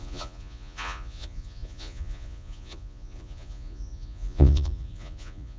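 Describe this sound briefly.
Handling noise as young rabbits are stroked and picked up in a hay-bedded hutch: scattered clicks, taps and rustles, with a few sharper knocks, over a low steady rumble.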